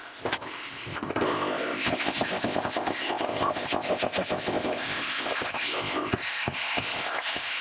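Coarse 80-grit sandpaper worked by hand against the inside of a wooden kayak hull, a busy scraping noise of quick, uneven strokes starting about a second in.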